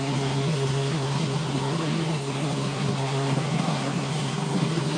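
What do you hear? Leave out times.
Helicopter engine and rotors heard from inside the cabin in flight: a loud, steady drone with a strong low hum over a broad rushing noise.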